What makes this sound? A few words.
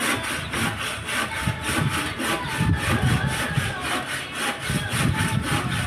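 rasping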